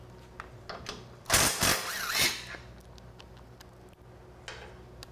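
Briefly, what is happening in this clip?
Cordless power driver spinning a 9/16 socket in four short bursts, backing frame bolts out of a motorcycle's seat subframe, with light metal clicks and rattles between the bursts.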